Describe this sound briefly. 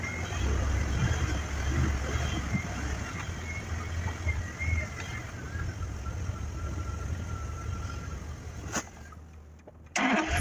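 Truck engine running at low speed while the truck jostles over a rough dirt trail, heard from inside the cab.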